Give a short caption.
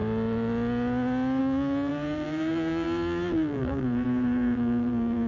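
Kawasaki ZX-10R's inline-four engine through an SC-Project exhaust, running under way. The engine note holds, sags.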